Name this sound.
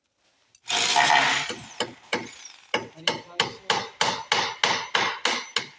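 power drill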